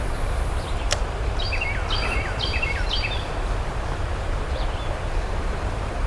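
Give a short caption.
Outdoor ambience.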